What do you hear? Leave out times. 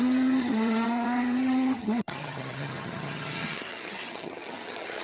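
Peugeot 207 S2000 rally cars' naturally aspirated 2.0-litre four-cylinder engines revving hard through a series of passes. The pitch climbs through each gear and drops at each shift.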